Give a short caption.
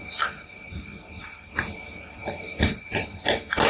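Metal spatula blades tapping and scraping on a stainless steel ice-cream-roll cold plate as a layer of frozen Oreo ice cream is pressed and smoothed. The sharp clicks and taps come irregularly.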